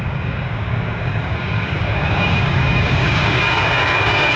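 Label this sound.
jet airliner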